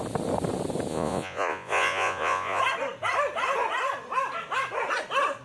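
Wind rushing on the microphone, then, about a second in, a group of dogs starts barking: quick, overlapping barks, about three a second.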